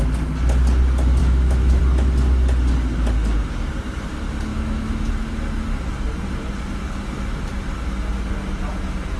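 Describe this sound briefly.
Deep chugging from a Stagecoach London bus, heard from inside the saloon.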